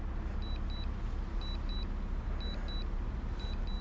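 Drone remote controller sounding its return-to-home landing alert: a short, high double beep repeating about once a second, over a steady low rumble.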